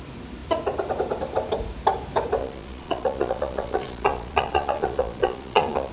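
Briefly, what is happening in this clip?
Rooster clucking in short, low, repeated notes, with a few sharp taps among them.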